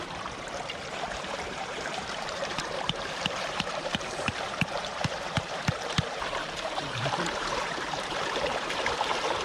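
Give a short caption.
Shallow water running and splashing over a plastic sheet in a narrow channel, a steady trickling rush.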